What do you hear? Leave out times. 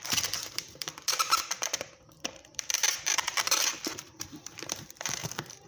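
Clear plastic wrap over fruit trays crinkling and rustling in crackly bursts with short breaks between them.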